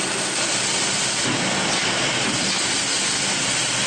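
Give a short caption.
Automatic band saw paper-log cutting machine running steadily, a loud mechanical whir and hiss of the band blade and drives.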